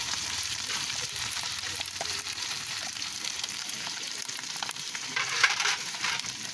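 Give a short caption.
Ground pork and sliced hotdogs sizzling steadily in a frying pan as spaghetti sauce is added and stirred in with a spatula.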